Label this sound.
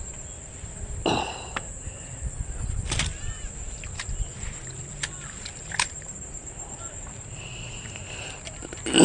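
outdoor ambience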